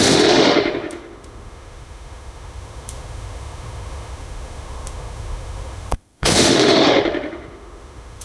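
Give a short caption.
Smith & Wesson Model 57 .41 Magnum revolver with a 4-inch barrel firing 175-grain Winchester Silver Tip loads.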